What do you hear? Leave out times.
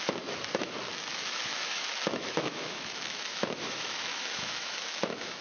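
Aerial fireworks display.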